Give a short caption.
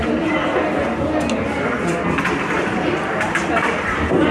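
Ice hockey play in an indoor rink.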